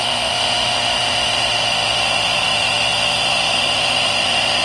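Parkside 20 V cordless tyre compressor running steadily, pumping a bicycle tyre up to a preset 1.5 bar; a loud, even motor-and-pump drone with a high whine on top.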